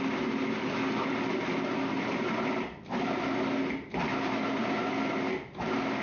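Cuisinart food processor's motor running as it blends a thick avocado, cocoa and coconut cream mixture, stopped and restarted three times in quick pulses: a long run, then three short breaks.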